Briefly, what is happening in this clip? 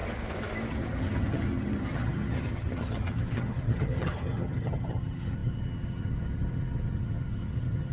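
An off-road vehicle's engine running as it drives down a rocky dirt trail.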